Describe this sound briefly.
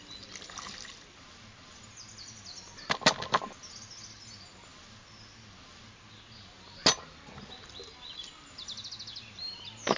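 Kitchen work: liquid trickling and splashing, with a few sharp clicks and knocks scattered through.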